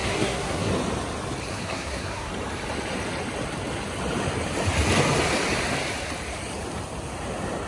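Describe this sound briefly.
Small waves breaking and washing up a sandy shore.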